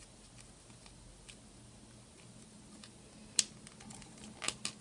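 Small plastic clicks and taps as a miniature toy figure is handled and pressed into place on a small plastic toy building: faint, with one sharper click about three and a half seconds in and a few more near the end.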